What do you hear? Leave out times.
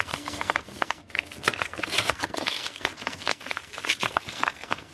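Brown kraft paper wrapping with masking tape being torn and peeled off by hand: irregular ripping and crinkling.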